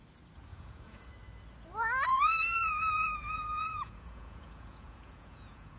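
A young girl's high-pitched squeal. It sweeps up quickly, holds for about two seconds at one high pitch with a slight wobble, then stops short.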